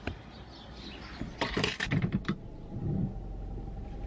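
Small pickup truck being started: a run of clicks and knocks, then the engine runs at a steady idle from about two and a half seconds in.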